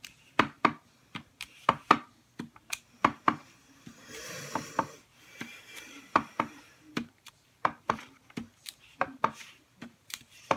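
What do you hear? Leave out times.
Clear acrylic stamp block with a small leaf stamp tapped on an ink pad and pressed onto cardstock over and over: a run of sharp taps and clicks, often in quick pairs.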